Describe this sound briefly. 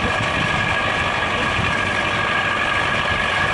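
Farm tractor engine running steadily as it tows a wheel-finger hay rake, growing louder as it comes closer.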